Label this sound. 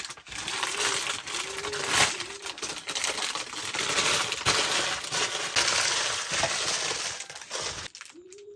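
plastic bag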